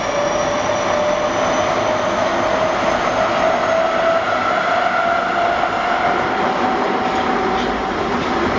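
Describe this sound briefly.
Osaka Metro 21 series subway train running in the tunnel, heard from on board: steady wheel and running noise.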